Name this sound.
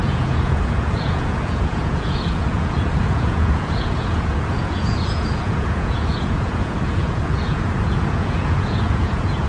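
birds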